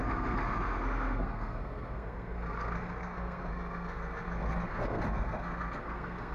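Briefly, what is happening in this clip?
Zetor Proxima 65 tractor's diesel engine running while working with a cultivator.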